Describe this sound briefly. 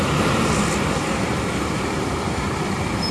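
Diesel engine of a Volvo B11R coach running close by, a steady low rumble as the bus manoeuvres in the terminal.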